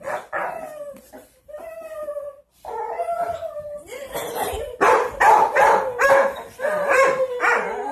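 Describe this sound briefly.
A dog barking, yipping and howling in rough play.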